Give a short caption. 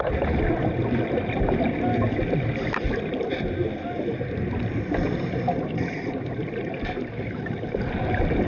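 Muffled underwater sound heard through a dive camera's housing.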